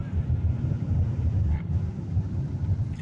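In-cabin engine and road noise from a 2007 Ford Edge's 3.5 L V6 under way: a steady low rumble with the revs easing down, the engine running without sputtering on its newly replaced throttle body. A short click near the end.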